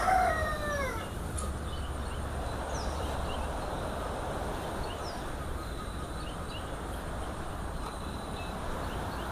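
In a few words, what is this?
rooster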